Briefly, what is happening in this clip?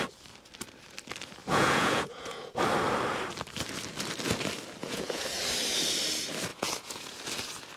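Crinkly rustling of a Nemo Tensor insulated sleeping mat's nylon and its pump sack being handled and squeezed, in irregular loud bursts.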